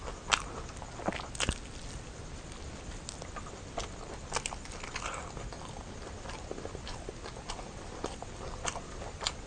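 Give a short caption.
A person biting and chewing fried fish and a fried chicken drumstick: irregular crisp crunches and clicks of bites between quieter chewing.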